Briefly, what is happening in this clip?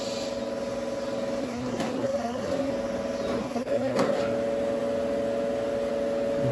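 Power tool trimming a sheet-metal patch panel. First comes a steady hum with a held tone.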